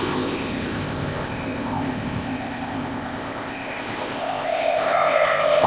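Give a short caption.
Trams on a street track: an older tram moving off with short, high wheel squeals over a low hum.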